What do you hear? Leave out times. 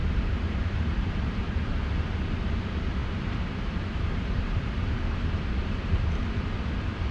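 Steady cockpit noise of a Boeing 777-200F taxiing: a deep, even rumble with a hiss of airflow over it.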